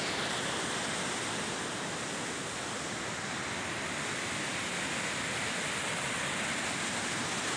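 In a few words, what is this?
waterfall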